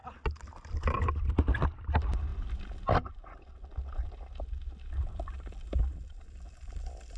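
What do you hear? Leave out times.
Underwater camera audio: a muffled low rumble and gurgling of water moving around the camera, heaviest in two stretches, with a few sharp clicks or knocks scattered through it.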